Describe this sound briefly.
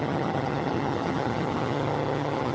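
RM80 ballast cleaning machine running past on the track.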